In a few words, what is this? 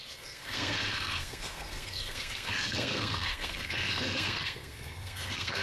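wolf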